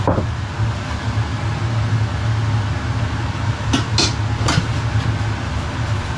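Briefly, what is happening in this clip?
Kitchen worktop handling sounds: scattered knocks and clatters of a mixing bowl and utensils, with hands rubbing and brushing as flour is spread over the worktop. A steady low hum sits underneath throughout.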